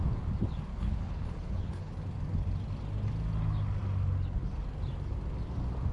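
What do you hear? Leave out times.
Wind noise buffeting the microphone of a camera riding on a bicycle over stone paving, swelling and easing as the bike moves, with road traffic along the street beside it.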